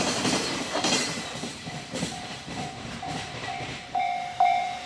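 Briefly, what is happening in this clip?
Freight train running past, its wheels clacking over rail joints in a steady, repeating rhythm.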